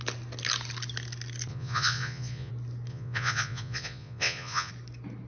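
Eggs being cracked into a glass mixing bowl: sharp taps and crunches of breaking shell, a handful of them spread over several seconds. A steady low hum runs underneath.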